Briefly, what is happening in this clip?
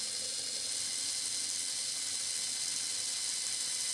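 Small electric gear motor of a miniature chaff cutter running steadily with a high-pitched whir and hiss.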